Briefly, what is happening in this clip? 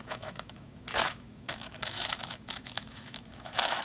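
Seashells handled close to the microphone: sharp clicks and taps as shells knock together, between stretches of scratchy rubbing and scraping.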